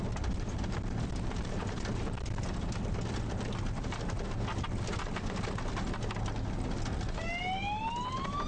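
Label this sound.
siren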